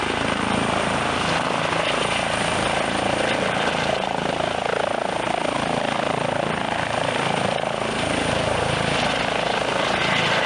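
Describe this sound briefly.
Eurocopter EC135 twin-turbine helicopter lifting off and climbing away. Its rotor and engines run at a steady loud level, with a constant high turbine whine.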